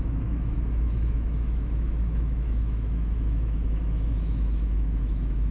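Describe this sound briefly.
Mazda ND Roadster's four-cylinder engine and road noise while driving, picked up by a car-mounted action camera's microphone.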